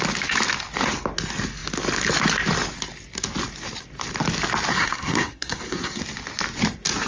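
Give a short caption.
Hands kneading and squeezing a large lump of slime mixed with shaving foam, making a dense, irregular sticky crackling and squishing.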